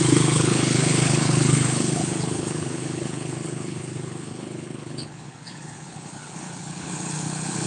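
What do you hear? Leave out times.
Motorcycle engine running, its steady note swelling as it approaches, easing.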